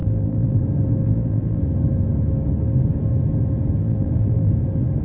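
Airbus A320 cabin noise in flight: a steady low rumble of engines and airflow heard from a window seat, with a faint steady hum that fades out near the end.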